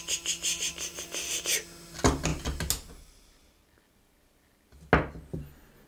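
Small DC motor spinning a plastic propeller with a steady whirr and a fast rattling clatter of about six clicks a second, then stopping about two seconds in amid a few plastic clacks. After a near-quiet pause there is a sharp knock of plastic on plastic about five seconds in, and a lighter one just after.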